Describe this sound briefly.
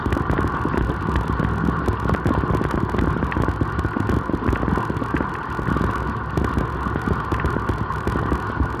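Wind buffeting the microphone and tyre and road noise from a road bicycle riding at speed.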